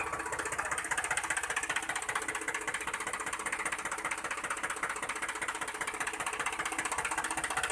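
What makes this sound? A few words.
tractor engine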